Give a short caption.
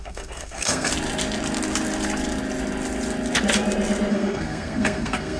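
A foil trading-card pack being handled and torn open.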